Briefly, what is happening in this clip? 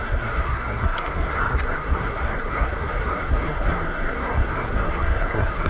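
Wind buffeting an action camera's microphone while a fat bike rolls along tarmac, a steady rushing noise with deep rumble.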